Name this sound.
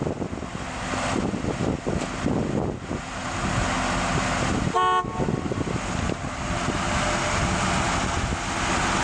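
car horn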